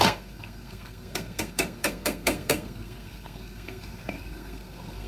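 Metal ladle clinking against a stainless steel saucepan while stirring thick curry: two clinks at the start, then a quick run of about eight clinks between roughly one and two and a half seconds in.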